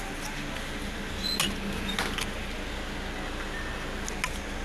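Mercedes-Benz Citaro city bus's diesel engine idling at standstill, a steady low rumble, with a few sharp clicks over it, the loudest about one and a half seconds in.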